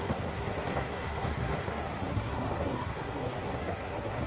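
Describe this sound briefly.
Yamaha MT-15 motorcycle riding at highway speed: wind rushing over the microphone with the 155 cc single-cylinder engine running underneath.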